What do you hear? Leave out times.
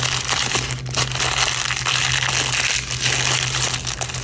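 Hands tearing open and crinkling blind-bag toy packaging, a continuous crackle with scattered sharp snaps.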